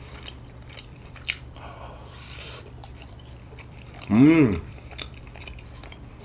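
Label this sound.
chewing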